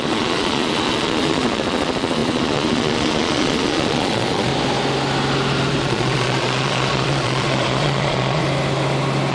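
Helicopter in flight heard from inside the cockpit: a steady, loud drone of engine and rotors, with a steady low hum coming up strongly about halfway through.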